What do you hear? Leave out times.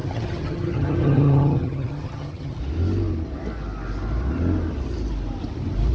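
Speedboat engine running steadily at speed over the water as a constant low rumble, with people's voices breaking in several times.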